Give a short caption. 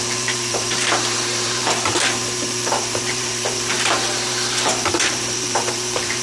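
Automatic needle bearing assembly machine running: a steady mechanical hum with irregular clicks and clacks as its parts cycle.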